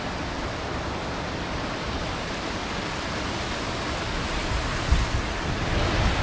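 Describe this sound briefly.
Steady hiss of wind and rain with wind buffeting the microphone.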